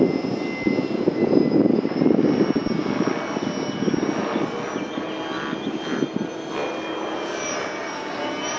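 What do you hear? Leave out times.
T-Rex 600 electric RC helicopter in flight: a steady multi-tone whine from its electric motor and drive gears over rotor noise, the pitch shifting slightly as it manoeuvres.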